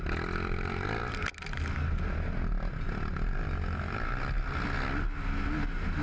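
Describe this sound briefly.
Can-Am DS450 racing quad's single-cylinder four-stroke engine running hard under throttle, its pitch rising and falling as the rider works the throttle, with a steady low rumble underneath.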